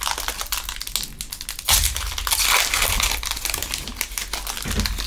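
Foil wrapper of a Panini Prizm Draft Picks basketball card pack being torn open and crinkled by hand, with a sudden loud crackle about two seconds in.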